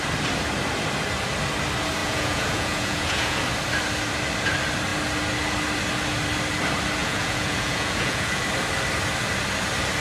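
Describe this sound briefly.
Steady din of woodworking machinery running in a trade-fair hall.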